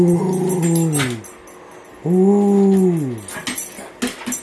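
Chocolate Labrador giving two long, low howl-like calls, each about a second and a half, holding pitch and then dropping away at the end. She is "talking" to beg for her dinner.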